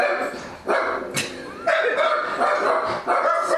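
Small mixed-breed house dogs (beagle, chihuahua and terrier mixes) barking repeatedly in quick bursts, alerting at something going by outside, which the owner guesses was a trash bag rolling past.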